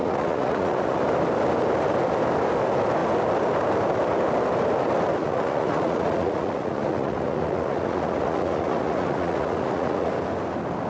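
Steady rush of tyre and wind noise from a car driving on a paved road, easing slightly about six and a half seconds in.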